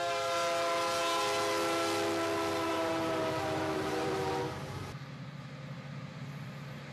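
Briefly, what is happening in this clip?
Diesel freight locomotives rumbling steadily.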